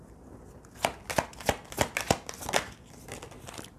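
Oracle cards being shuffled and drawn from a deck on a tabletop: a quick run of sharp card clicks and snaps starting about a second in, dying away into soft rustling near the end.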